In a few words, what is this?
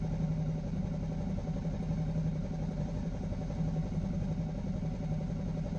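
motorcycle engine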